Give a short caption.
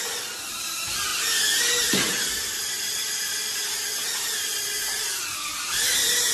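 Small remote-control toy drone's propeller motors whining in flight, the pitch rising and falling as the throttle changes.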